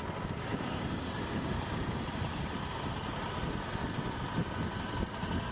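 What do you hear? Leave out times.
An engine idling steadily.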